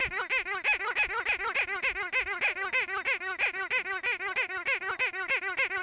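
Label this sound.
squeaky toy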